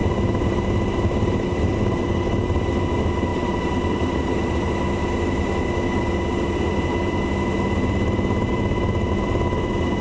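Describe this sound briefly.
Steady helicopter noise heard from inside the cabin: a constant engine whine over an even, low rumble of engine and rotor.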